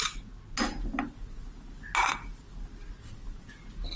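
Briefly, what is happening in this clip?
A spoon and bowl clinking and knocking against each other and the rim of a steel cooking pot while grated carrots are scraped out.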